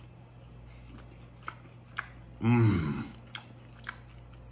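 A man chewing a mouthful of breaded, buffalo-sauced vegan chicken nugget, with faint scattered mouth clicks. About two and a half seconds in he gives one loud, low 'mmm' grunt of enjoyment.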